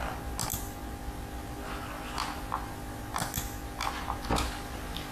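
Scattered computer mouse and keyboard clicks, about eight sharp ticks spread unevenly, with a louder, duller thump near the end, over a faint steady hum.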